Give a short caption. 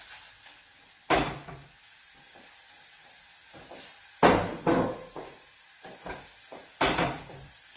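Pots, pans and a wooden spoon clattering on a gas hob: about six sharp knocks.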